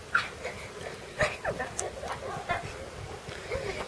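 Tajik shepherd dog puppies yelping and whining in short, scattered calls as they play in the snow, with a sharp yelp about a third of a second in.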